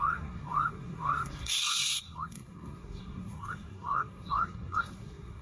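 A string of short whistles, each gliding upward, about two a second, in two runs separated by a pause. A brief harsh, hissing burst comes about one and a half seconds in.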